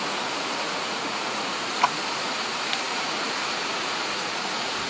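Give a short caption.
Steady rushing outdoor background noise, with a few short sharp clicks scattered through.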